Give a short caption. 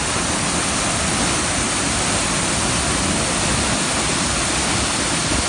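A waterfall and the rapids below it rushing over boulders: a steady, even rush of water.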